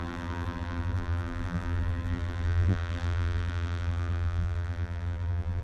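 Steady low rumble of road traffic on a residential street, with cars driving by and a short click about three seconds in.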